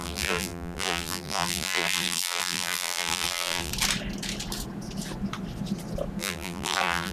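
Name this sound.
card pack wrapper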